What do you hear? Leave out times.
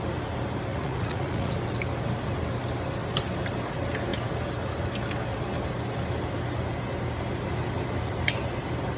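Tap water running and dripping into a stainless steel sink, with scattered sharp clicks as a knife scrapes the scales off a salmon fillet's skin.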